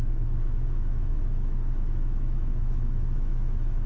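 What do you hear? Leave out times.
City route bus heard from inside the cabin near the front: a steady low drone of engine and road noise with no change in pitch.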